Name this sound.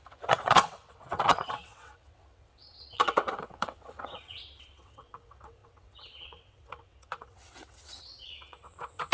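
camp table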